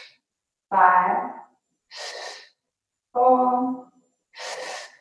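A woman breathing close to the microphone, one hissy breath about every two and a half seconds. Her short spoken counts fall between the breaths and are louder than them.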